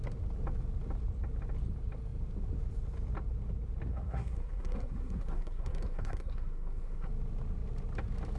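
Car cabin noise while driving slowly over a broken, rough road: a steady low rumble from the engine and tyres, with frequent short knocks and rattles as the car goes over the bumps.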